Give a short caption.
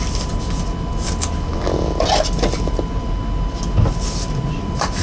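Trading card in a plastic penny sleeve being slid into a clear plastic top loader: faint scattered plastic rustles and scrapes.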